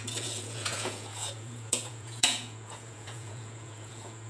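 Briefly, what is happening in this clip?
Steel perforated skimmer ladle stirring and tossing noodles in a large aluminium pot. Its edge clanks sharply against the pot at irregular moments, with short stretches of scraping in between, over a steady low hum.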